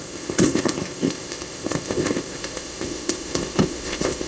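Thin metal key turning and clicking in the small lock of a card storage case, a scatter of light clicks with one sharper click about half a second in. The lock turns but does not catch.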